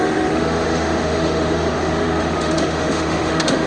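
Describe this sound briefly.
John Deere 1025R subcompact tractor's three-cylinder diesel running steadily under load while the front loader pushes into a brush pile. Branches crack and splinter.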